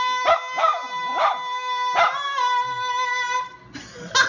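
Miniature schnauzer howling one long steady note, with short yips breaking in over it, and another brief yip near the end.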